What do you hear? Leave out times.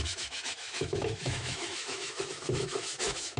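Scrubbing of soapy plastic laptop case parts with a sponge and brush: long stretches of scratchy rubbing with quieter pauses between them.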